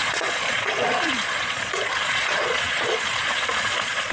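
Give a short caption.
Chopped garlic sizzling in hot oil in a metal kadhai, stirred with a metal spatula that clicks and scrapes against the pan several times.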